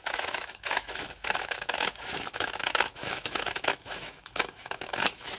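Scissors cutting through several folded layers of a hat-brim pattern, in a run of short irregular snips.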